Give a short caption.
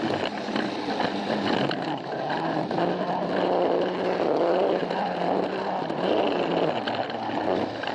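Battery-powered Plarail toy train (Thomas the Tank Engine) running on plastic track: a steady whirring from its motor and gears, with frequent clicks as the wheels cross the track joints.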